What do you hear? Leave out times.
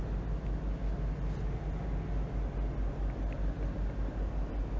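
Kobelco 7250 crawler crane's diesel engine idling, a steady low throb with an even, rapid pulse.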